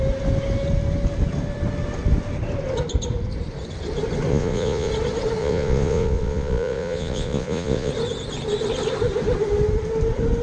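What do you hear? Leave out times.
Electric indoor go-kart motor whining under full power.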